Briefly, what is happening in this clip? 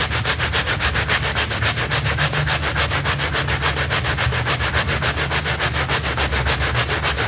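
Stiff-bristled hand brush scrubbing a wet, soapy loop-pile mat in rapid, even back-and-forth strokes, bristles rasping through the foam.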